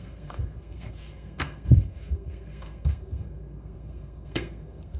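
Wooden rolling pin knocking and clicking against a marble rolling board as semolina dough is rolled out: a scatter of sharp clicks, the loudest about two seconds in and again about four and a half seconds in.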